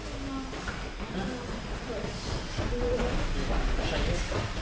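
Judo players grappling on the mats: jackets rustling and bodies scuffling and shifting, a steady noisy scuffle with occasional soft knocks, with voices across the hall.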